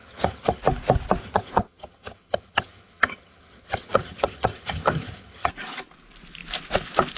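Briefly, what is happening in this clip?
Knife chopping on a wooden cutting board.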